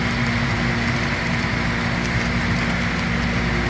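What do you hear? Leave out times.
Model freight train's cars rolling steadily along the layout track: a continuous rolling noise of many small wheels on the rails, with a steady hum beneath it.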